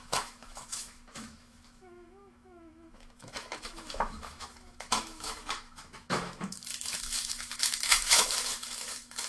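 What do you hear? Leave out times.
Foil trading-card pack wrappers being crinkled and torn open, with cards and packaging handled in irregular crackling bursts and small clicks. A steady low hum runs underneath.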